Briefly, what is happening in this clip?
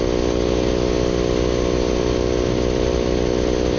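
Suzuki Raider R150 Fi's single-cylinder engine, heard from the rider's seat while under way and pulling.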